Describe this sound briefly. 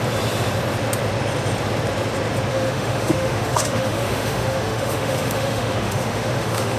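Engine oil streaming and dribbling into a plastic drain pan as the oil filter housing is unscrewed by hand, over a steady low hum with a faint constant tone. A few faint clicks from the housing are heard.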